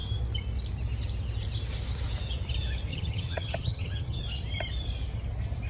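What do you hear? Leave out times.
Small birds chirping and twittering over a steady low rumble, with a few sharp snips of garden scissors cutting bean stems.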